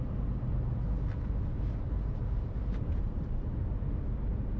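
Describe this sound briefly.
Mercedes-Benz Actros 1851 truck's straight-six diesel engine and road noise heard from inside the cab while driving: a steady low rumble with a few faint clicks.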